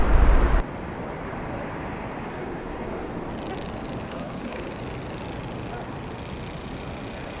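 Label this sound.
wind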